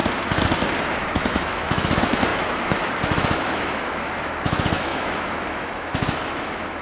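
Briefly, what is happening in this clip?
Small-arms fire from several weapons at once: rapid bursts and overlapping shots.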